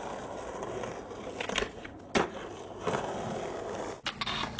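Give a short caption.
Skateboard wheels rolling over pavement, a steady rolling noise broken by sharp clacks and scrapes from tricks and landings.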